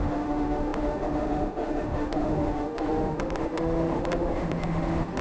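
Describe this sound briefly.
Superbike with an aftermarket SC Project exhaust.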